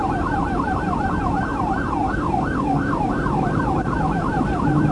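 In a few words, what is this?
police siren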